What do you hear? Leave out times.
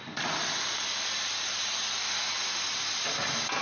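A tyre changer's wheel being released and lifted off: a steady hiss that slowly fades, with scattered metal clunks and knocks.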